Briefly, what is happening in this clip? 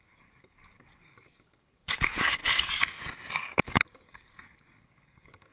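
Close handling noise from a spinning rod, reel and soft plastic lure held right by the microphone.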